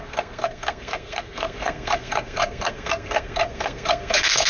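A hand-held clapper toy clacking steadily, about four times a second. About a second before the end, much louder and faster hand clapping cuts in, at about twelve claps a second.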